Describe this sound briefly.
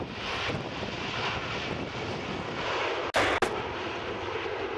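Twin-engine jet airliner's engines at takeoff thrust, a steady loud roar as it accelerates down the runway on its takeoff roll.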